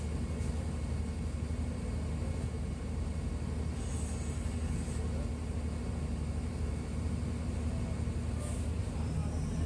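Mercedes-Benz O-500U city bus's diesel engine running at a steady, unchanging pitch, a low drone that neither rises nor falls.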